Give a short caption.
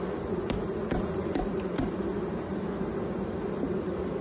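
Honeybees buzzing steadily over an open hive, a continuous hum. About ten sharp clicks and knocks come in small clusters over it.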